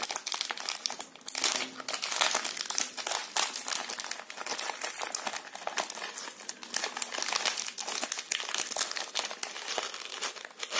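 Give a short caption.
A crinkly purple foil-lined snack wrapper is handled, twisted and pulled open by hand.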